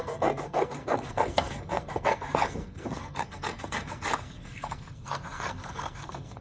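Scissors snipping through paper: a long run of short, irregular cuts, with the sheet rustling as it is turned along the curve.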